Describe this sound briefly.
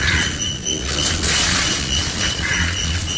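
A cricket trilling steadily, a rapid high pulsing that never stops.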